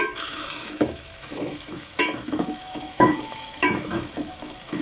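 Minced meat, bitter gourd and peas sizzling in oil in a metal pot while a spoon stirs them. The spoon knocks against the pot every second or so, several strikes leaving a short metallic ring.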